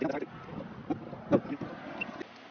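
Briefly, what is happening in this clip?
Outdoor roadside background of vehicle noise.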